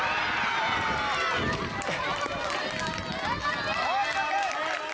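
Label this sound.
crowd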